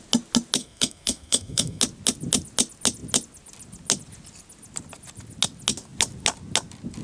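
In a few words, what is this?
wooden mallet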